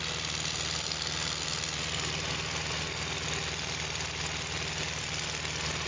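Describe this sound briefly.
Mooney Mite light aircraft in cruise flight, heard from inside its small cockpit: the piston engine and propeller drone steadily, with a constant rush of wind noise over the canopy.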